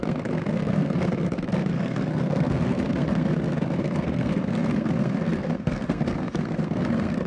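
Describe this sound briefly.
Daytime fireworks display.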